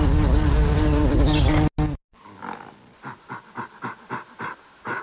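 A steady buzzing drone with a low rumble, which cuts off about one and a half seconds in. After a short gap a flanged male orangutan makes short pulsed calls, about two a second, growing louder toward the end.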